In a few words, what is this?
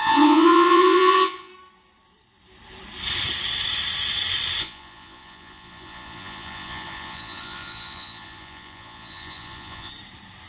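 steam locomotive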